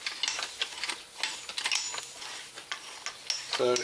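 Irregular metallic clicks, several a second, from a Honda Foreman 500 engine's gearshift mechanism as the shift shaft is turned with a screwdriver, stepping the transmission through its gears.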